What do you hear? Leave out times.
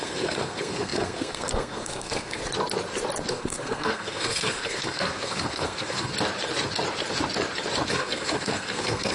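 GSF 1100 folder gluer running, its belts, rollers and folding guides carrying carton blanks through with a dense, rapid mechanical clatter of clicks.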